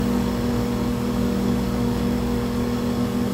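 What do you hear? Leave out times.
Steady electrical mains hum: a low drone with a fainter higher tone above it, holding level and unchanging, over faint hiss.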